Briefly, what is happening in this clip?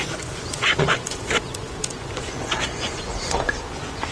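Handling and movement sounds of someone moving about in a wooden attic: irregular clicks, knocks and rustles, a few of them sharp and loud.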